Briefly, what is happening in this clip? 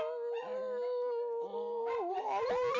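Puppies howling.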